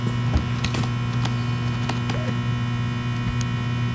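A steady low electrical hum, with a few faint, short clicks scattered through it.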